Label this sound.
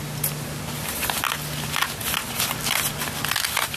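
solar panel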